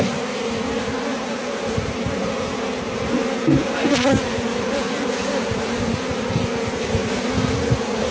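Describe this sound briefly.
A honeybee colony in an opened hive buzzing steadily as a dense, even hum.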